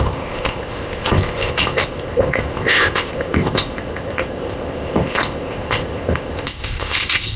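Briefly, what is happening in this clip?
Small kitchen sounds.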